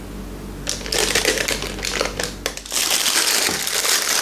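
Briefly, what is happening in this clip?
Crinkling of a piping bag being handled.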